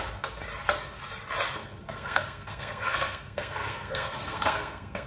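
Metal spoon stirring a thickening coconut-milk sauce in an aluminium pot, clinking and scraping against the pot's sides and bottom about twice a second.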